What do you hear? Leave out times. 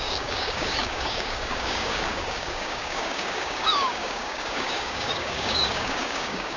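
Water rushing and lapping as a steady hiss.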